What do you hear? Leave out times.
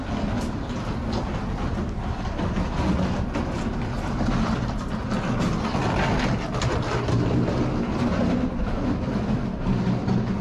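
Footsteps on stone flagstone paving, a run of regular clicks, over a steady low rumble of town background noise.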